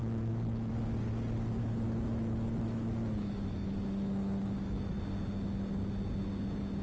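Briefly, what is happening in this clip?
Electric motor and propeller of a HobbyZone Super Cub RC plane running through the flight, heard from an onboard camera with rushing air noise over it. The steady hum and its high whine step in pitch with throttle changes.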